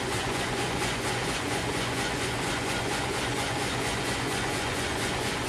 Illingmühle, Hartmannsdorf-Reichenau, Deutschland - Watersawmill Illingmühle, Erzgebirge
I used a Zoom-HC2-recorder.
20 May, 11:00